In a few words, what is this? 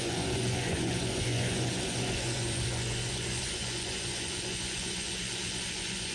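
power tool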